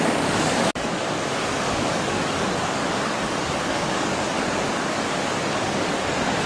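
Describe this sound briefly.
Caribbean Sea surf breaking on a rocky shore: a steady rush of waves.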